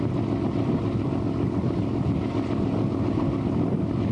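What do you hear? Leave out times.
Steady engine drone of a lake cruise boat heard on board, a low hum of several tones over a rush of wind and water.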